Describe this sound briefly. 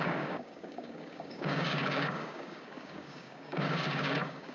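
Hard plastic wheels of a child's Big Wheel tricycle rolling, a loud rumbling clatter on bare hardwood floor that drops to a quieter roll as the wheels pass onto rugs.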